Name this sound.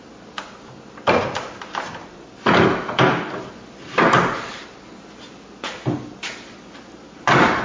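impact driver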